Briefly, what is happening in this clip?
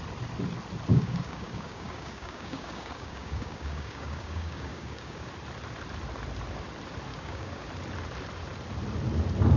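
Steady rain falling, with two long rolls of thunder.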